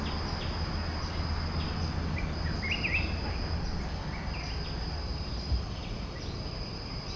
Tambon Hang Dong, Amphoe Hot, Chang Wat Chiang Mai, Thailand - Vögel Grillen Zikaden morgens Chom Thong bei Puh Anna
Crickets, cicadas and birds very early in the morning around the pond at Puh Annas guesthouse. A very soft atmosphere, slowly getting more lively.